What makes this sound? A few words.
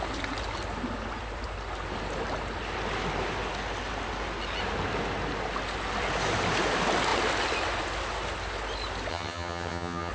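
waves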